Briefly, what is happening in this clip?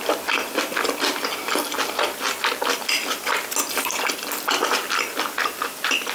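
Close-miked chewing of pork belly and stir-fried kimchi with rice: a steady run of small mouth clicks and smacks, with the odd light tap of chopsticks on a dish.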